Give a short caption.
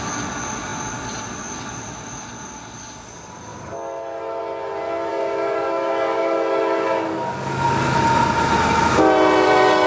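Rolling rail noise of a passing freight train fades away.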